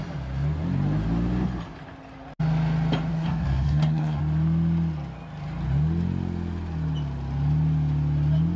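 Lifted Jeep Wrangler's engine revving up and down in repeated surges as it crawls up a boulder ledge under load. The sound cuts out sharply for an instant about two and a half seconds in.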